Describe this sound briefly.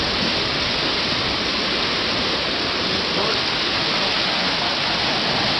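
Ocean swell surging through an underwater cave into a landlocked rock pool, the seawater churning into white water in a steady rush of noise.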